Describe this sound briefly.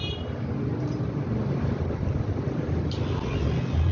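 Continuous street traffic noise with vehicle horns.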